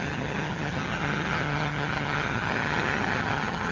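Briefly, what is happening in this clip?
Garbage truck's diesel engine running as it drives past on a city street, within steady road traffic noise.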